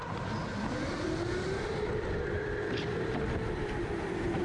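Electric go-kart motor whining as the kart pulls away. The pitch rises over the first second or so, then holds steady at speed over a low rumble.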